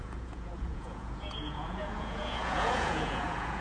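A vehicle passing by a stopped car: a rush of noise that swells and fades about three seconds in, over a steady low hum.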